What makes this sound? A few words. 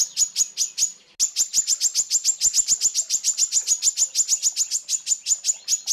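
sunbird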